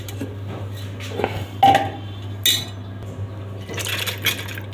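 Stainless steel kitchenware clinking: a spoon knocking against a steel pot and bowl, with a few sharp clinks about one and a half and two and a half seconds in. Near the end, curry being poured and scraped from a steel pot into a steel bowl, over a low steady hum.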